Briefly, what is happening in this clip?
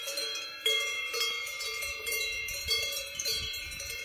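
Several cowbells on grazing cows in an alpine pasture, clanking irregularly, with bells of different pitches ringing over one another.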